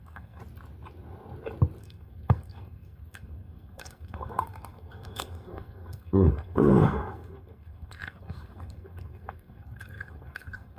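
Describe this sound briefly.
Close-up chewing and mouth sounds of a man eating a vegetable, chicken and rice stir-fry, with small clicks of a metal spoon against the plate.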